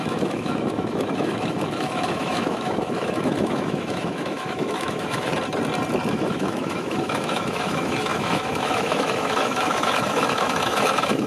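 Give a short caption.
Steam traction engine on the move, with a steady, rapid exhaust beat and the clatter of its working parts.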